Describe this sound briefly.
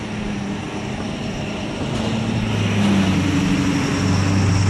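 Pickup truck towing a trailer driving past on the street.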